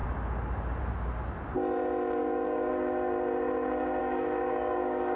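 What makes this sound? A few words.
train horn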